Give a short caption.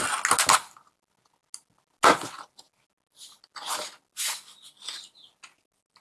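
Sheets of kraft card being handled and clipped together with binder clips.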